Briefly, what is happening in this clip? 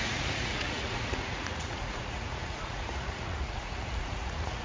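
Light rain pattering steadily, with a car passing on the wet street.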